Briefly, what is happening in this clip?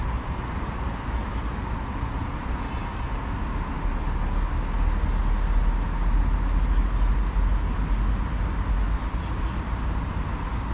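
Steady outdoor city ambience of distant road traffic.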